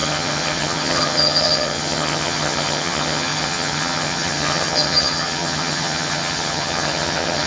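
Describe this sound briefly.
Spindles of a four-spindle 1325 CNC wood router running and cutting particle board: a steady hiss and whine.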